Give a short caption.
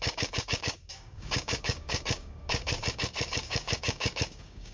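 Airsoft rifles firing full-auto: five rapid bursts of sharp cracking shots with short pauses between them.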